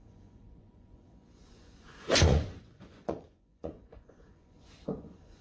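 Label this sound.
golf shot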